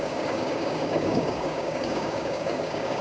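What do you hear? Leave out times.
Steady rush of thunderstorm rain and wind, with faint scattered ticks.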